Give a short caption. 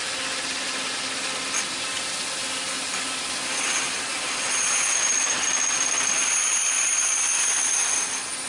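Automatic glass bottle washing machine's motor-driven rotating brush station running with a steady machine hum.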